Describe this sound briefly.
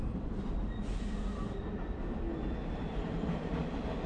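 A train running past on the rails.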